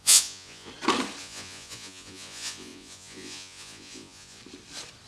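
A short spritz from an aerosol can of starting fluid, then soft rubbing and rustling of a paper towel wiping the motorcycle's frame rail.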